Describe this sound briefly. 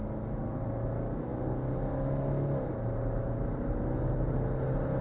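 BMW X3 xDrive20d's 2.0-litre turbocharged four-cylinder diesel heard inside the cabin.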